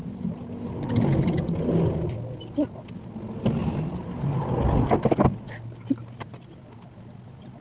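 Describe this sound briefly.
Mealtime sounds at a table: chewing and soft wordless murmurs and hums from the eaters, coming and going in short stretches, with a few sharp clicks from cups or dishes.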